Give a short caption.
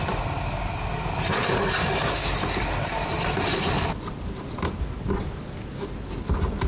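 Cardboard toilet-roll petals and thread rubbing and scratching as hands pull the thread tight and knot it, with small irregular clicks and rustles.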